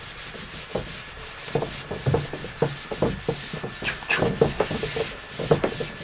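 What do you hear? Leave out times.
A whiteboard being wiped clean with a cloth, in quick, irregular rubbing strokes across the board's surface.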